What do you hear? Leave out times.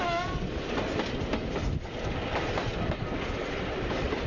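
Diesel locomotive running under power as it hauls a train.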